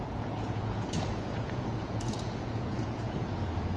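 Outdoor city background at night: a steady low hum over a wash of hiss, with one sharp click about a second in and a few faint ticks a little later.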